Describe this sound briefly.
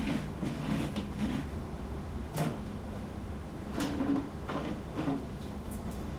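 A handful of short, sharp knocks and clicks from lemon halves, plastic bowls and a spoon being handled on a table while lemon juice is squeezed out, over a faint steady hum.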